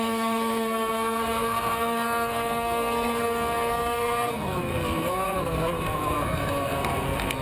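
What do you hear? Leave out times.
Tuned racing scooter's engine at full throttle, heard from onboard.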